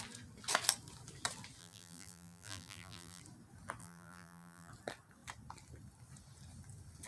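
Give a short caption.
Footsteps crunching now and then on dirt and debris over a concrete floor, a dozen irregular short crunches, over a faint steady low hum.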